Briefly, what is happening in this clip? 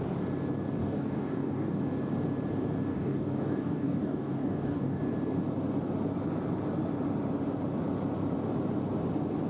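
Helicopter in flight, heard from inside the cabin: the engine and rotors run with a loud, steady drone and a low hum.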